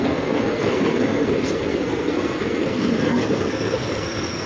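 ICF passenger coaches rolling past on the track as the train comes in, a steady rumble of wheels on rails that eases slightly toward the end. A faint high squeal joins about two and a half seconds in, typical of wheels or brakes as the train slows.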